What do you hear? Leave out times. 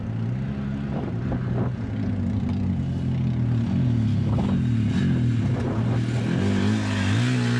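Polaris Outlaw 525 quad's single-cylinder four-stroke engine revving hard on a dirt track.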